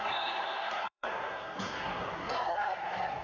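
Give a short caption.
Boys' shouting and calling during volleyball rallies in an echoing sports hall, with the thuds of the ball being struck.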